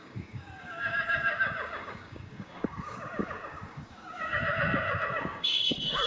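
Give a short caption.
Horses whinnying.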